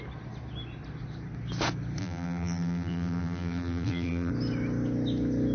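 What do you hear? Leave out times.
Songbirds chirping and trilling.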